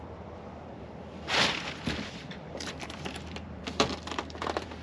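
Dry leaves and twigs crunching and crackling underfoot on a boat's cockpit floor: a loud rustle about one and a half seconds in, then a scattered run of small sharp cracks and clicks.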